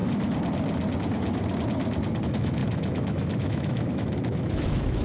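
Rapid aircraft machine-gun fire, a fast even rattle of more than ten shots a second over a low rumble. A deep rumble swells near the end.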